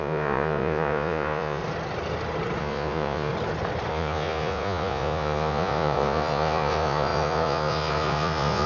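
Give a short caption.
Brush Class 31 diesel locomotive working under power as it approaches with a test train.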